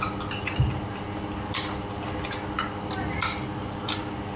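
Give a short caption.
Chopsticks and a metal spoon tapping and scraping against ceramic plates and bowls while eating.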